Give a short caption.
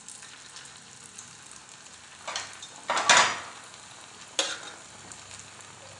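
Potato, bread and cheese sticks sizzling in hot oil in a frying pan as they are slipped in one at a time.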